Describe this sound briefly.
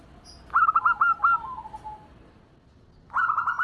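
Zebra dove (perkutut) calling.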